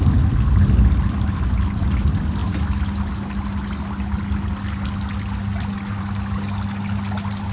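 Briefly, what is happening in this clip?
Water trickling and splashing steadily into crayfish holding tubs and a pond, over a low steady hum.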